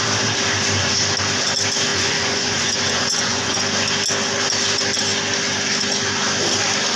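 Knife cutting through a soft sesame-seed burger bun, with a scatter of small sharp clicks over a steady low hum.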